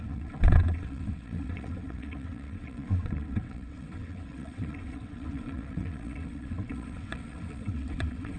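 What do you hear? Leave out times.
Sailing yacht under way: a low, gusty rumble of wind buffeting the microphone and water rushing past the hull.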